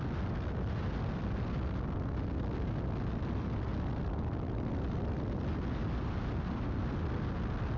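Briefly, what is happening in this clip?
Beechcraft Bonanza B35's flat-six engine and propeller running steadily in flight, heavily mixed with wind rushing over an outside-mounted camera.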